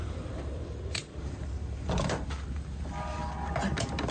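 Fuel pump being handled: clunks and clicks of the nozzle about two seconds in and again near the end, with a short beep a little after three seconds, over a low steady rumble.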